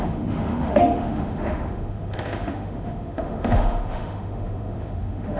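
A few handling knocks as a plastic touchless soap dispenser is turned upright and set down on a wooden table, with a heavier dull thud about three and a half seconds in.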